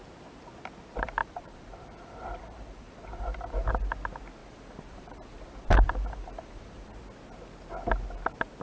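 Speargun fired underwater: one sharp, loud crack about five and a half seconds in. Fainter clicks and low water rushes from the diver's movements and gear come before and after it.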